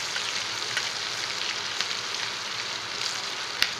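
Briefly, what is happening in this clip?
Sliced onions sizzling in hot oil in a steel pan and stirred with a spatula, with scattered small scrapes and clicks: onions being fried until browned and crisp.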